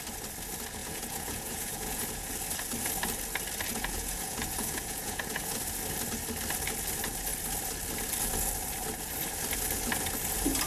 geldzählmaschine, direktmikrophonierung
Vorgang 03
soundmap nrw - sound in public spaces - in & outdoor nearfield recordings